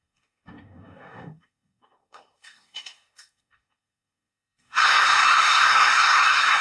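Pioneer car stereo head unit being switched on, with a brief rough noise about half a second in and a few small clicks. About four and a half seconds in, loud, steady FM radio static hisses from its car speakers for two seconds and cuts off suddenly.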